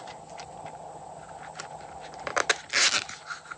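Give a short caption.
Small plastic toy case being handled with light clicks and taps.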